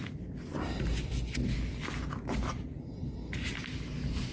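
Handling sounds as a knife is drawn out of a fur-covered deer-hair sheath: a few short, soft rubs and scrapes.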